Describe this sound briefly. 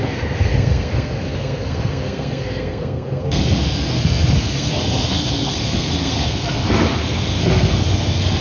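Street ambience: a steady low rumble and hiss of vehicle traffic, with faint voices.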